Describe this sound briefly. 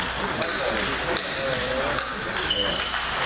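Table tennis balls clicking off paddles and tables from several tables in play at once, scattered ticks over indistinct chatter of players.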